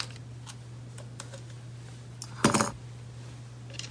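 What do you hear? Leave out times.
Light metallic clicks and ticks of a screwdriver backing out a small screw on a rubber intake boot's clamp, and of the small metal parts being handled.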